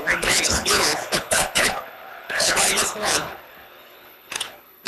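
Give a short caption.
A man talking in short phrases with pauses between them. No other sound stands out.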